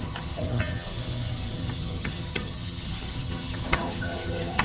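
Sliced onions sizzling in a little hot oil in a stainless steel frying pan, the sizzle starting as they go in. A wooden spoon stirs them, knocking and scraping against the pan about twice a second.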